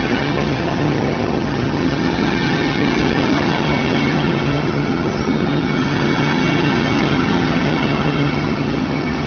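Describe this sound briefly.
Deutsche Bahn Intercity coaches rolling past along a platform, a steady rumble of wheels on the rails with a faint high squeal from the wheels.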